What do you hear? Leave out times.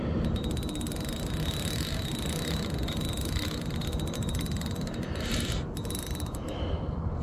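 Spinning reel being cranked to retrieve a lure, its gears giving a fast, even run of fine ticks.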